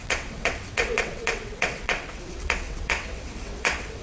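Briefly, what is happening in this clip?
Chalk clicking against a blackboard while writing.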